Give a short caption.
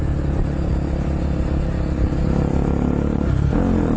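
Bajaj Pulsar NS200's single-cylinder engine running steadily while the motorcycle is ridden.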